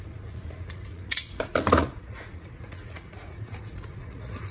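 Utility knife slicing through the seal stickers on a small cardboard box: a few sharp scraping cuts between about one and two seconds in, then quieter handling of the cardboard flap. A steady low hum runs underneath.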